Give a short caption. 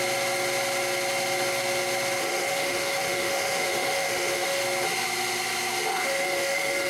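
Sherline CNC mill cutting Delrin with an end mill while its fourth-axis rotary table turns.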